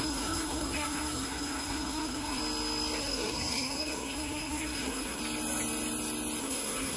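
Ryobi 1200 PSI electric pressure washer running steadily, its motor and pump humming under the hiss of the water jet as it blasts dirt off a fiberglass boat deck.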